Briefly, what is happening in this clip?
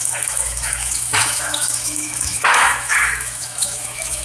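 Biscuit batter frying in hot oil in a pan: a steady crackling sizzle.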